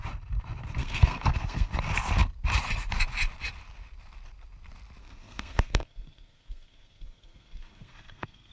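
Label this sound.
camera handling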